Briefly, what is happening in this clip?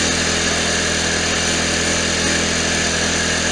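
Poulan Pro riding lawn tractor's engine running at a steady speed as the tractor drives along.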